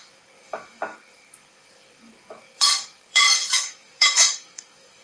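Dishes clinking and scraping as sliced grilled chicken is slid off a plate into a ceramic salad bowl. It comes as a series of short, separate clinks and scrapes, loudest about two and a half to four seconds in.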